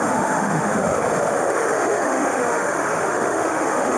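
Jet airliner climbing out low overhead just after takeoff: a loud, steady rushing jet-engine noise.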